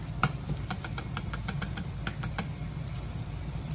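Beaten egg frying in a square tamagoyaki pan over a gas burner: a steady low rumble with irregular sharp clicks and pops, most of them in the first two and a half seconds.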